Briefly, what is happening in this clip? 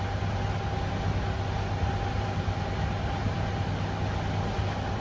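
IFE Metis-HS traction passenger lift heard from inside the car while travelling down at its rated 210 m/min: a steady rumble with a low hum and a thin, steady whine.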